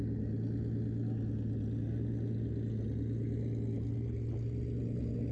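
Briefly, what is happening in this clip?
Twin-turbo Coyote 5.0 V8 in a 2014 Mustang idling steadily.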